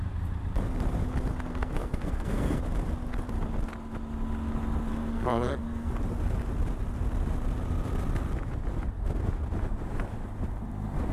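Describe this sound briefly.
Motorcycle engine running as the bike pulls out and rides along the road, with heavy wind buffeting on the microphone.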